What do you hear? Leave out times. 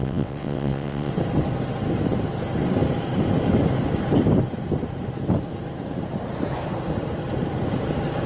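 Wind rushing and buffeting on the microphone on a moving motorcycle, with the motorcycle's engine and road noise running beneath.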